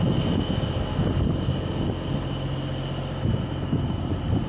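An engine running with a steady low hum and a thin, steady high whine above it.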